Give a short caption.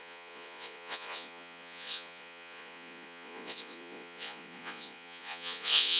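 Hands working with small metal parts and tools on a hard tabletop: scattered clicks, clinks and knocks as a blender motor, a metal speaker cap and a ruler are picked up, set down and slid about, with a few short scrapes.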